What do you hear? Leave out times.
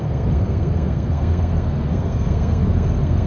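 Interior of a city transit bus under way: a steady low engine and road rumble, with a few faint clicks and rattles from the cabin fittings.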